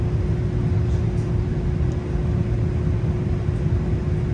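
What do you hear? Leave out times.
Nagasaki Electric Tramway streetcar heard from on board: a steady low rumble with a constant hum at one pitch, and a few faint clicks.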